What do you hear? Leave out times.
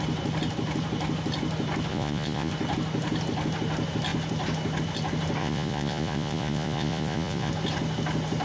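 Red single-cylinder stationary diesel engine running steadily under power, driving a flat belt and line-shaft pulleys of a belt-driven saw machine, with a light regular ticking over the even engine sound.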